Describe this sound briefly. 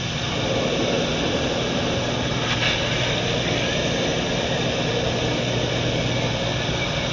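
Light aircraft's propeller engine droning steadily, heard inside the cabin.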